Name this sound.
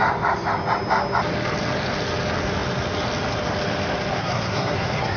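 model steam locomotive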